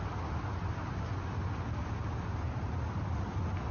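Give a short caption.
Sumitomo Heavy Industries rubber-belt moving walkway running.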